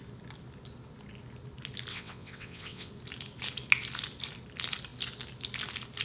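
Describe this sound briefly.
Clear slime packed with small plastic pig charms being pressed, stretched and folded by hand.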